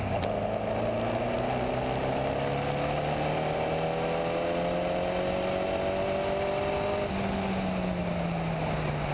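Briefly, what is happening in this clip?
Onboard sound of a Formula Vee race car's air-cooled Volkswagen flat-four engine at racing pace.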